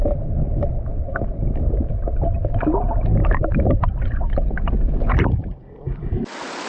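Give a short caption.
River water heard with the microphone held underwater: a muffled low rumble of current with many scattered sharp clicks and ticks.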